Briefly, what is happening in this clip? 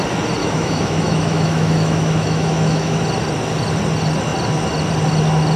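Train rolling past.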